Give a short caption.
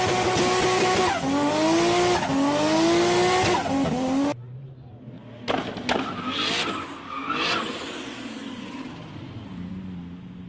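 A Mk4 Toyota Supra doing a burnout: the engine revs up again and again, each rev a rising climb in pitch, over continuous tyre squeal.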